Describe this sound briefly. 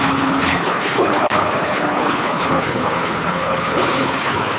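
Liebherr R954B high-reach demolition excavator working with its NPK concrete shear: the engine and hydraulics run steadily with a whine that shifts in pitch as the boom moves, over the crunch and clatter of concrete being broken and rubble falling, with a few sharp knocks.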